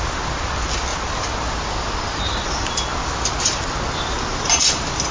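A common grackle pecking seed at a tube bird feeder: a few sharp clicks, the loudest about four and a half seconds in, with a few faint high chirps over a low steady rumble.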